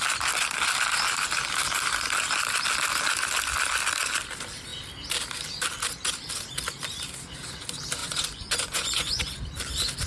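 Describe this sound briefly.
Repotting handling sounds: a thin plastic pot squeezed and turned in the hands, the granular bonsai soil inside rattling and crunching.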